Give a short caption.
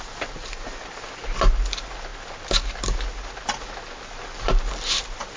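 Kitchen knife slicing an avocado on a wooden cutting board.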